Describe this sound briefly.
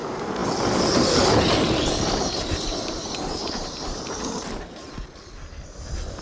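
Electric motor of an Arrma Outcast 8S RC truck whining up and down as it speeds and slows on a dirt track, with its tyres churning through loose dirt.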